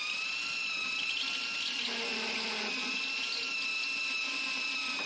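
Power drill running a spot weld cutter bit pressed into a spot weld on the pickup bed's sheet steel, drilling the weld out. It gives a steady high whine that rises briefly at the start, then holds level until it stops near the end.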